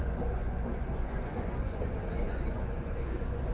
MRT stations, from Zhongxiao XinshengSony to Guting, PCM D50 + Soundman OKM II
台北市 (Taipei City), 中華民國